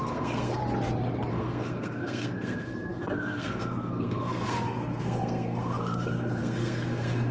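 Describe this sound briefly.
Emergency vehicle siren wailing.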